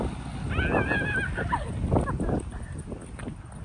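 A woman's high-pitched laughter: a wavering squeal about a second in, then shorter bursts of laughing, over a steady low rumble.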